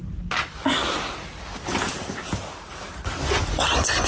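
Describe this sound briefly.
Soft whispered voice.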